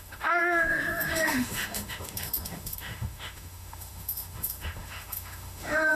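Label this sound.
dog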